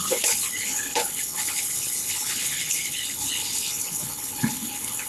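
A few faint taps and scrapes of a steel spoon against an iron kadai as a thick masala is stirred, over a low steady hiss.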